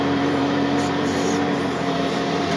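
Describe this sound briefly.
John Deere 800C LC excavator's diesel engine running under digging load with its hydraulics working, heard from inside the cab.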